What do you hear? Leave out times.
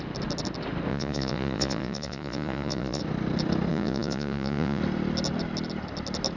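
Off-road motorcycle engine running at low speed on a dirt track, its pitch wavering up and down with the throttle, with frequent small clicks and clatter from the rough, stony ground.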